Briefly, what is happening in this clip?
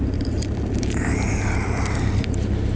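Utility knife cutting and scraping at a tire sidewall frozen hard in the cold, which makes the rubber slow to give way.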